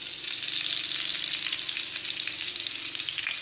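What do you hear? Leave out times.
Sweet potato slices frying in hot oil in a pan, a steady sizzle full of small crackles and pops.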